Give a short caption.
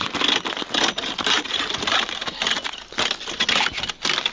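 Hand ice saw and ice chisel working a hole through sea ice: a steady run of crunching, scraping metal-on-ice strokes with slush in the hole.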